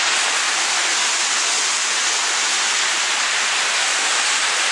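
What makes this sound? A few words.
water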